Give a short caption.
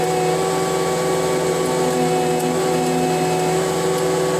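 Cat 289D3 compact track loader's diesel engine running steadily under working load, heard from inside the closed cab, with a steady whine over the engine drone.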